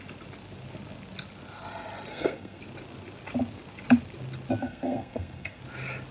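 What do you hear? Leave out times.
A person eating glass noodles from a hotpot: soft chewing with scattered sharp mouth clicks.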